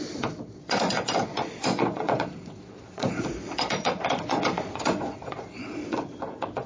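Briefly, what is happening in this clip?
Hand ratchet clicking in four main bursts as it spins a nut off a suspension ball-joint stud.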